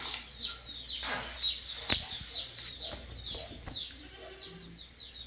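A bird chirping over and over: short, high chirps that fall in pitch, about two a second, with a few faint knocks in between.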